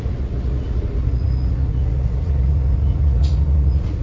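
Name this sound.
bus engine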